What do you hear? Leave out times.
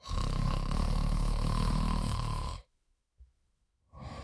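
A man snoring in deep sleep.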